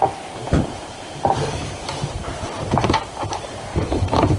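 About six faint, irregularly spaced clicks and small taps in a quiet room, the strongest right at the start.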